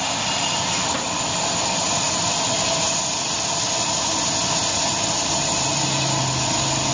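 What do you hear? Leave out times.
Belt-driven vertical band saw running and cutting through a log, a steady whine and hiss of blade and motor.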